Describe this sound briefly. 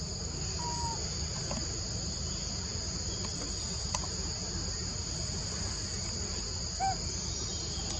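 Chorus of forest insects: a continuous high-pitched drone in two steady tones. A few sharp clicks and a brief rustle sound over it.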